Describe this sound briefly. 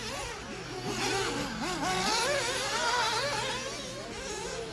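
Several radio-controlled off-road buggies running on a dirt track, their motors' pitch rising and falling with throttle, overlapping one another over a hiss of tyres on dirt.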